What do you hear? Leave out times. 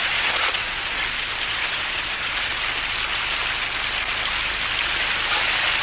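Steady, even hiss like light rain.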